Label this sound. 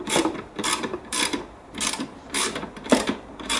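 ratchet wrench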